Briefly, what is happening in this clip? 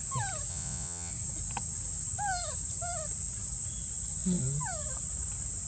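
Newborn baby monkey giving about five short, thin cries that fall in pitch, over a steady high-pitched insect drone.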